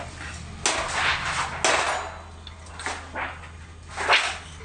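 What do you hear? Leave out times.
Hand hammer striking sheet metal on an anvil plate, a handful of irregular sharp knocks with a steady low hum underneath.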